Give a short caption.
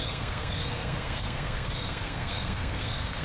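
Steady rain falling.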